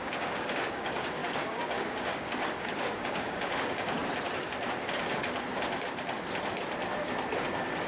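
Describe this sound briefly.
Belt-driven pulleys, shafting and gearing beneath a steam-powered sawmill running, a dense steady clatter of many rapid knocks.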